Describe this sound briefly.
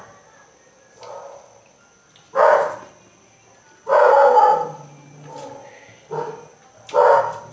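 A dog barking off-camera.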